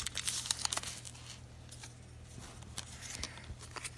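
Plastic wrapping on a pack of Pokémon trading cards being torn open and crinkled by hand: a quick run of sharp crackles in the first second, then only a few scattered crinkles.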